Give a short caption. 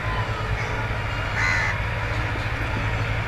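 Crows cawing.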